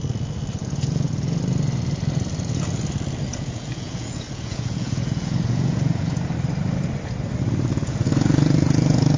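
Small motorcycle engines running, a steady low rumble that grows louder in the last second or so, with a brief high chirp about seven and a half seconds in.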